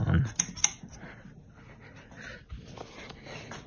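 Casablanca Delta ceiling fan running with four blades and a light kit, with a few sharp clicks just under a second in. It opens with a brief, loud, voice-like sound.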